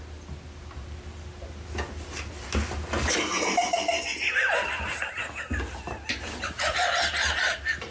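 A person laughing, starting about three seconds in and coming in repeated fits toward the end.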